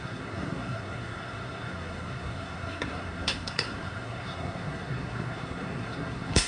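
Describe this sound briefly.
A steady hum.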